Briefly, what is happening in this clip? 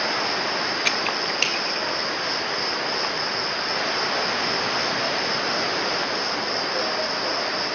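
Crickets chirping at night in a steady, high, even trill.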